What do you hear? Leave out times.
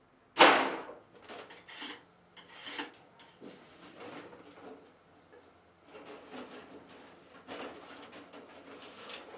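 Flattened oil-drum sheet steel being handled and worked.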